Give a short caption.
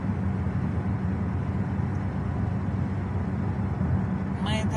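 Steady road and engine noise inside a car's cabin at motorway speed: a low drone with tyre rumble.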